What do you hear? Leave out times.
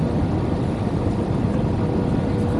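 Airbus A320-214 cabin noise on final approach: a steady roar of airflow and its CFM56 engines heard from a window seat over the wing, with a steady hum tone running through it.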